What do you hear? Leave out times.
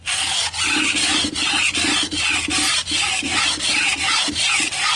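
Kitchen knife blade being sharpened on a whetstone: steady, rapid back-and-forth scraping strokes of steel on stone.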